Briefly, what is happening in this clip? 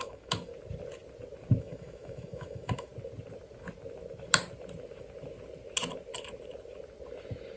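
Light, irregular clicks and taps of small screws, fan parts and a screwdriver being handled while an ESC cooling fan is screwed onto its heat sink, over a faint steady hum.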